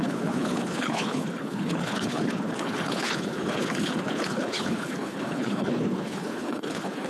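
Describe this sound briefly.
Wind buffeting the microphone over water lapping at the boat.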